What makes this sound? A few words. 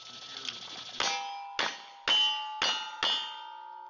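revolver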